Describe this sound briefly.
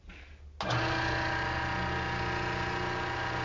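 Hydraulic baler-belt tear-test machine running.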